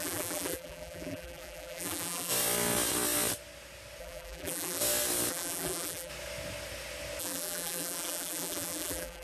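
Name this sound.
grinding wheel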